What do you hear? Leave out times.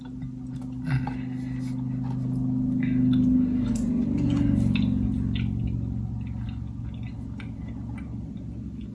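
A person chewing a mouthful of soft cookie, with wet mouth clicks and lip smacks scattered through.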